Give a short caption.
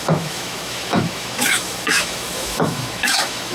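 Kitchen knife tapping and chopping on a plastic cutting board as sea squirt flesh is cut up and scraped.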